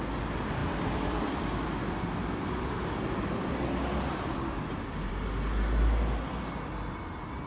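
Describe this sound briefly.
Road traffic on a city street: vehicles driving past in a steady wash of tyre and engine noise that swells and fades.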